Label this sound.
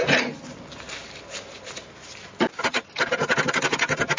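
metal file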